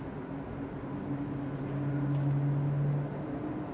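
A steady low machine hum that swells about a second in and eases off near the end.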